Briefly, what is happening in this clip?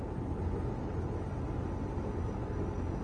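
Outdoor condensing unit of a residential central air conditioner running, its condenser fan and compressor giving a steady whir and hum while the system is being charged with R-410A refrigerant.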